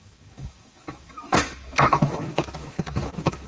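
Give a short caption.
A paper trimmer fitted with a scoring blade scoring cardstock.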